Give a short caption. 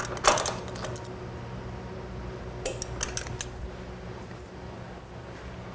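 Torque wrench ratcheting and clicking on motorcycle shock bolts as they are torqued to 35 ft-lb. Single clicks come early.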